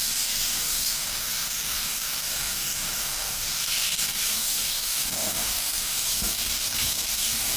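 Kitchen tap running cold water hard into the sink, getting stronger about a second in, with a single knock about six and a half seconds in.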